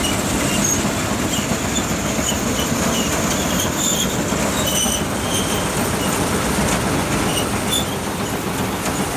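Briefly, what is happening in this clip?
Tractor-driven straw reaper with its loading conveyor running, giving a steady mechanical clatter.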